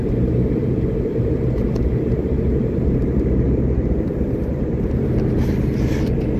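Steady road noise inside a moving car: the engine and tyres running on a wet road, a low even rumble. A brief soft hiss about five and a half seconds in.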